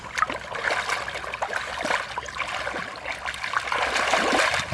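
Hands sloshing and splashing through shallow muddy water, groping for fish, with many small splashes; the splashing gets louder near the end.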